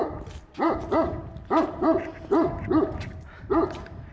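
A dog barking at people arriving, about ten sharp barks, mostly in quick pairs.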